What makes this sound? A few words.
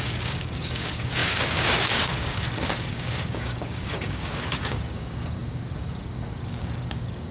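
cricket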